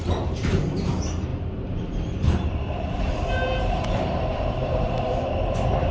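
Schindler HT 330A hydraulic elevator: the doors close with a few knocks in the first second or so, then the car travels down with a steady low hum that slowly builds. A short high tone sounds about midway.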